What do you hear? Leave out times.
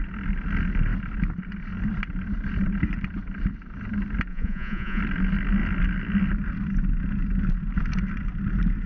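Mountain bike rolling fast down a leaf-covered dirt trail, heard from a handlebar-mounted camera: constant wind rumble on the microphone and rattle of the bike, with many small knocks as the tyres hit bumps.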